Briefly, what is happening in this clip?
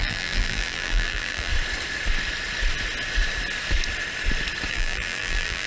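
Floodwater rushing over rocks past a dam, a steady hiss of raging water.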